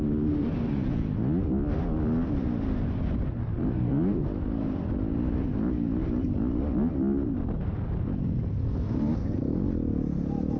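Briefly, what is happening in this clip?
Yamaha dirt bike's engine heard from the rider's helmet camera, its pitch rising and falling over and over as the throttle is opened and closed through the course.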